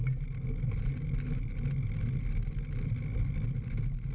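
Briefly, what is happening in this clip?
Mountain bike riding fast over a dirt and leaf-covered trail: steady tyre and wind rumble on a camera mounted low on the front fork, with a few brief knocks from bumps in the trail.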